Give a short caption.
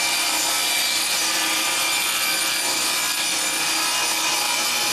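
Table saw ripping a long sheet of OSB lengthwise: a steady, loud whine of the blade cutting through the board.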